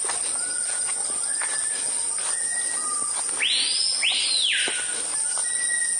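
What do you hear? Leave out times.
Rainforest insects and birds: a steady high-pitched insect drone.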